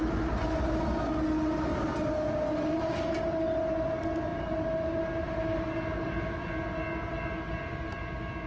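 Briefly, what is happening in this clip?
BNSF diesel locomotives rolling past and fading away, with a droning, slightly wavering engine tone.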